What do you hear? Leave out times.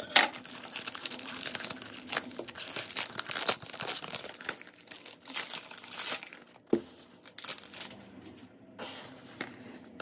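A fragrance box being unwrapped and opened by hand: packaging crinkling and tearing in a busy run of rustles and crackles, with the cardboard box handled.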